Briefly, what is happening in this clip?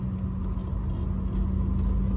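Truck engine and road noise heard from inside the cab while driving at town speed: a steady low rumble with a faint steady whine above it.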